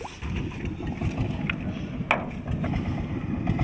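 Low rumble of wind on the microphone, with a sharp click a little past halfway and a fainter one shortly before it.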